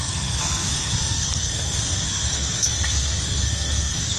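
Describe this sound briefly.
Steady outdoor background: a low rumble under a constant high hiss.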